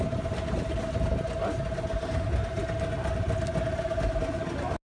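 15-horsepower outboard motor running steadily at low speed, a constant whine over a low rumble, until it cuts off abruptly near the end.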